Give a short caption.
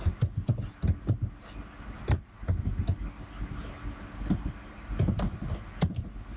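Typing on a computer keyboard: irregular key clicks over a low rumble.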